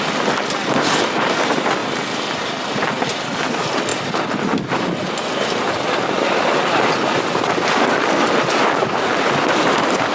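Wind buffeting the microphone: a rough rush of noise full of crackles, swelling into a stronger gust about eight seconds in.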